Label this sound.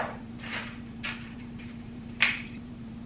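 handled objects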